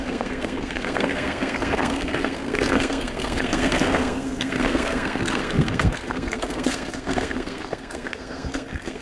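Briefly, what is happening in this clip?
Mountain bike rolling fast down a dirt singletrack: tyre noise on the ground, the rattle of the bike and a steady buzz.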